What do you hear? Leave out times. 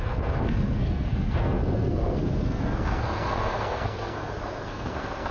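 Wind noise on the microphone while skiing downhill, over the steady hiss and scrape of skis sliding on packed, groomed snow.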